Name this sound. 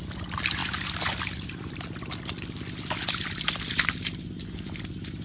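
engine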